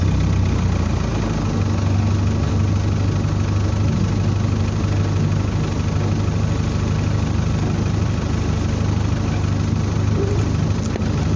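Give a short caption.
Off-road vehicle's engine running steadily as it drives slowly over a rough forest dirt track.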